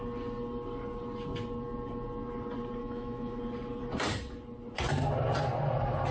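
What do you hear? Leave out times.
Hardinge HC chucker lathe.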